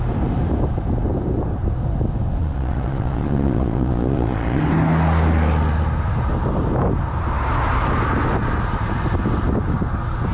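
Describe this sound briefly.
Steady wind rush on a bicycle-mounted camera's microphone while riding along a road, with motor cars passing a few times.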